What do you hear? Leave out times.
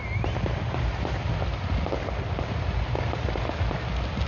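Fireworks crackling: an irregular string of small sharp pops over a steady low rumble.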